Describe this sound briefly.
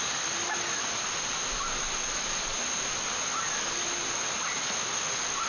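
Rainforest ambience.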